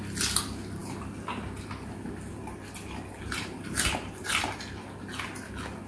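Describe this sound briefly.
A cavoodle chewing raw chopped cabbage: faint, irregular crisp crunches over a low steady hum.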